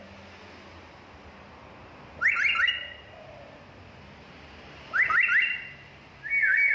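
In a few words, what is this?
lory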